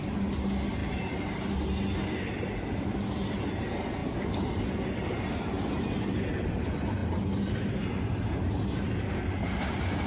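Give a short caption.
Loaded intermodal freight cars rolling past on steel wheels.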